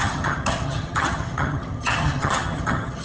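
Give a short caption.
Table tennis rally.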